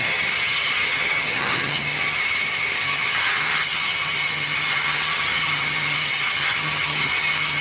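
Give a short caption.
Electric angle grinder grinding the edge of a steel blank: a steady whine over a hiss of sparks.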